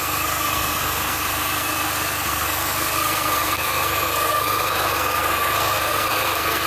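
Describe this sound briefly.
2006 Mini Cooper S's supercharged 1.6-litre four-cylinder engine idling steadily, with a steady high whine over the rumble.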